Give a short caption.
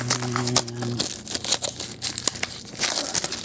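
Foil trading-card pack wrappers crinkling and tearing as packs are pulled open and handled, a dense run of irregular sharp crackles and rustles.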